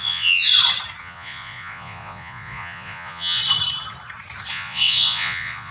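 High-pitched animal calls: a loud squeal falling steeply in pitch about half a second in, a short buzzy call about three and a half seconds in, and a run of falling squeals near the end.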